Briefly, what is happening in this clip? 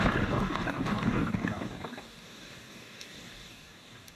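Scuba diver breathing through a regulator underwater.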